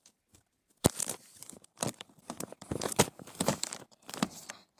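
Irregular crinkling and rustling, a quick run of sharp crackles that starts about a second in and stops near the end.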